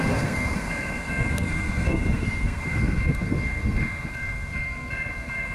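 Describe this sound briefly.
Carriages of the Overland passenger train running past close by, wheels on the rails clattering.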